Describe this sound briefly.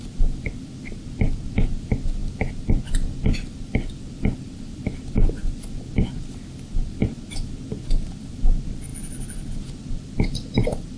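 Stylus tip tapping and stroking on the glass screen of a 12.9-inch iPad Pro while drawing.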